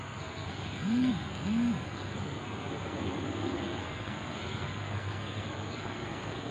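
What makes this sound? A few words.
bird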